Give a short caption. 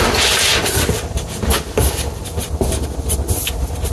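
Rustling, scraping and scattered small clicks as the backing of a cheap picture frame is handled and worked on by hand.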